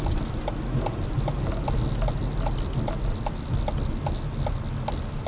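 Car's turn-signal indicator ticking steadily, a little under three clicks a second, over the low rumble of the car's engine and road noise inside the cabin as it slows into a turn.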